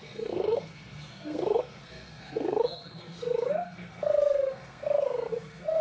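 English bulldog puppy whining in a string of about seven calls, roughly one a second. The later calls are longer and slide down in pitch.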